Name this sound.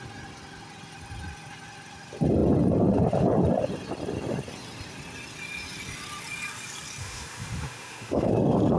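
wind noise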